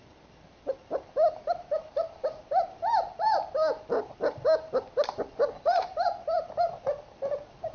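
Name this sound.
puppy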